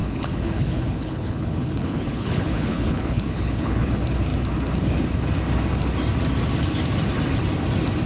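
Steady low road and engine rumble inside a car's cabin at highway speed, the tyres running on a concrete road surface, with a few faint clicks.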